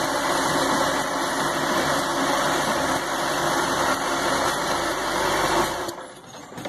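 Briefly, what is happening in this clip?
A 1/2-inch rivet assembly machine running, with its rotary indexing dial and drive making a loud, dense mechanical noise over a steady hum.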